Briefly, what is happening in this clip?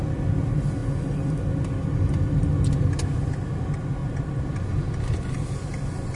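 Car cabin noise while driving: a steady low engine and tyre rumble, rising and falling gently with speed.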